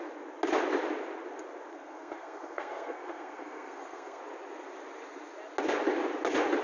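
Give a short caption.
Aerial fireworks shells bursting.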